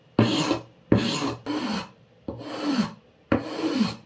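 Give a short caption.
Sandpaper rubbing on the wooden body of a toy car, hand sanding. First about nine slow, separate strokes.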